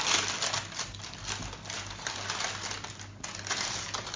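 Baking paper crinkling and rustling as it is gathered up around a load of dried black beans, lifting the blind-baking weights out of a pastry case. Irregular crackling that eases off briefly about three seconds in.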